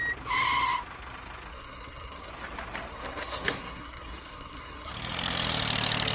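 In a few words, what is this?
tractor engine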